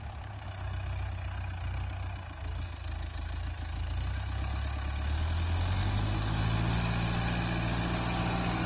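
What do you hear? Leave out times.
Ursus tractor's diesel engine working hard under load as it pulls a tillage implement through the soil. It runs steadily.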